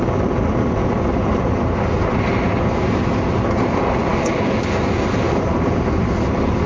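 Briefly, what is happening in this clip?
Steady rush of airflow over a helmet-mounted camera's microphone while descending under an open parachute canopy.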